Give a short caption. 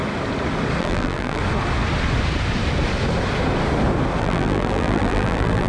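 A raft tube rushing down a WhiteWater West Master Blaster water coaster, with water rushing and splashing around it through enclosed tubes and open flumes. Wind buffets the ride-mounted microphone throughout.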